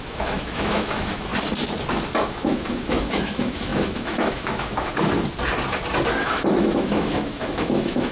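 Hands handling things on a workbench, irregular knocks, clicks and rustles several times a second, with the loudest knock about six and a half seconds in.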